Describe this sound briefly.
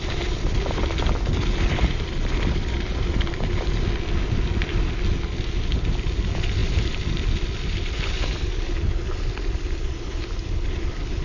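Wind buffeting an action camera's microphone while a gravel bike is ridden fast, with tyres hissing on a wet road and grit ticking.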